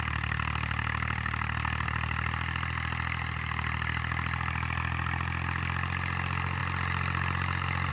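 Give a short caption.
Massey Ferguson MF 240 tractor's three-cylinder diesel engine running steadily as the tractor pushes earth with its front blade.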